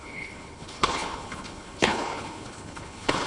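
Tennis ball struck by rackets in a rally: three sharp hits, roughly a second apart, from a serve onward.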